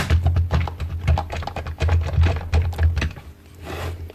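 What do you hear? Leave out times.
Cordless drill-driver backing screws out of a plastic power-tool housing in five short whirring bursts, the last one the longest. Clicks and rattles of screws and parts being handled come in between.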